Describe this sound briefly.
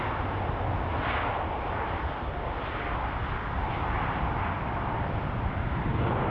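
A Boeing 787's jet engines running at high power as the airliner rolls down the runway for takeoff: a steady, loud rushing rumble with a faint steady whine above it.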